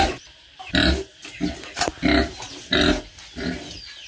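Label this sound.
pig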